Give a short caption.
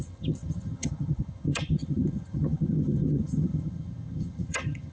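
A knife slicing a carrot on a wooden board, with four sharp knocks as the blade strikes the wood, over a low rumble.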